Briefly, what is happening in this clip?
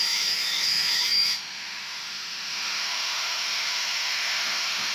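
Electric angle grinder with a cutting disc running against sheet steel: a steady motor whine under a harsh, hissing grind.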